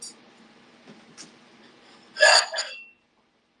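Casafina ceramic plates being handled and set down, with a couple of faint clicks and then one loud double clatter about two and a half seconds in, followed by a brief ring.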